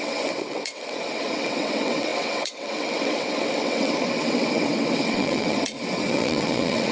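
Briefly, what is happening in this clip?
Blacksmith's hand hammer striking steel on an anvil while forging.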